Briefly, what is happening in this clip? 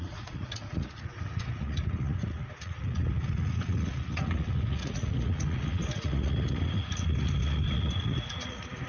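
Wind buffeting the microphone of a camera carried on a moving bicycle.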